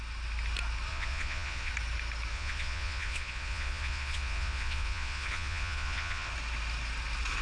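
Go-kart engines idling while the karts wait in line, with a steady low rumble and hiss and irregular sharp ticks of rain striking the camera.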